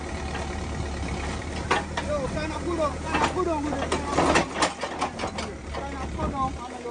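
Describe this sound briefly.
Backhoe loader's diesel engine running loudly under load, its note stepping up and down as it revs while working stone.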